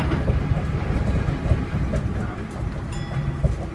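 Running noise inside a Tama Toshi Monorail car, its rubber-tyred bogies rolling along the concrete guideway beam: a steady low rumble with irregular knocks. A short high-pitched tone sounds a little after three seconds.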